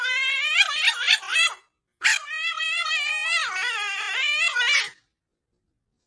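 A dog whining in two long, wavering, howl-like calls, the first about two seconds long and the second about three, with a short break between.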